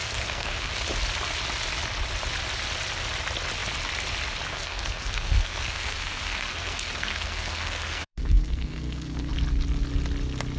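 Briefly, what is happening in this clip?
Pieces of chili-marinated snakehead fish deep-frying in a pan of hot oil: a loud, dense sizzle that starts as the fish goes in and slowly eases off.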